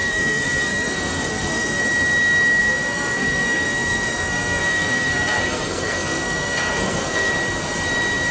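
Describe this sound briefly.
Steady foundry machinery noise with a constant high-pitched whine, and a few light knocks scattered through it.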